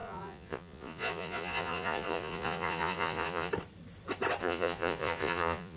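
Plastic packet crinkling and rustling as it is handled in the hands, in two stretches with a short lull a little past the middle.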